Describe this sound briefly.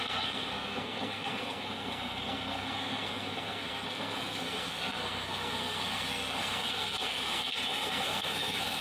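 Massey Ferguson 3070 tractor running steadily under load while its rear-mounted mower cuts a standing crop, with a few sharp clicks.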